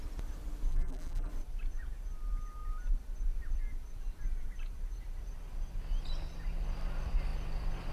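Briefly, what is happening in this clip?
Outdoor bush ambience.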